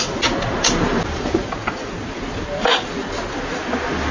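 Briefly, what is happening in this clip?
About a dozen light, irregular clicks and taps as a steel washer and a thin wooden strip are handled and set on a table saw's metal top.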